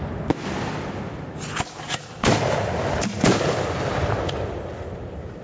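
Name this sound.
fireworks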